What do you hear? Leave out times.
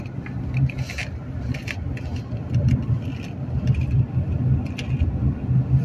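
Road and engine noise inside a moving car's cabin: a steady low rumble.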